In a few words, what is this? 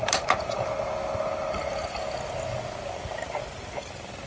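click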